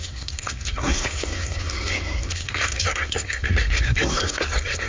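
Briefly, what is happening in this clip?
A dog panting while climbing a steep rocky trail, with footsteps crunching on dirt and rock, and scattered clicks throughout.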